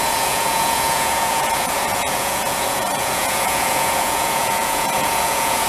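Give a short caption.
HVLP spray tan machine running steadily, its turbine blowing air through the handheld spray gun as it mists tanning solution onto skin: a continuous rush of air with a steady whine.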